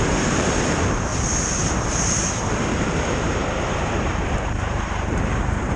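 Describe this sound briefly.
ATV engine running steadily under way, with wind noise rushing and gusting over the microphone.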